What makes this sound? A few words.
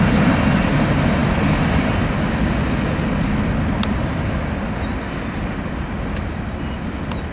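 freight train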